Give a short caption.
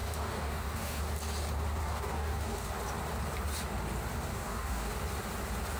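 Honey bees buzzing steadily around an open hive box as a honey frame is held up over it, over a low rumble.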